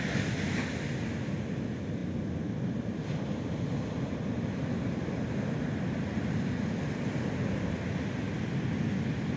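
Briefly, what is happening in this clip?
Ocean surf breaking and washing up a sandy beach: a continuous rushing roar.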